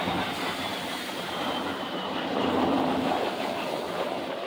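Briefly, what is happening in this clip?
Low-flying Army helicopters: a steady rotor-and-engine rumble.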